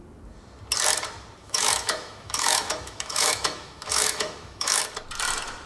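Hand ratchet wrench clicking in repeated short strokes, about one and a half a second, starting about half a second in, as the rear sway bar bolts on the lower trailing arms are run in.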